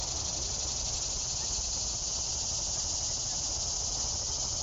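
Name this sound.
insects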